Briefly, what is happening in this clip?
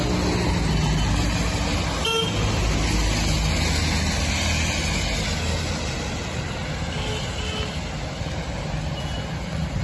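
Road traffic on a wet street.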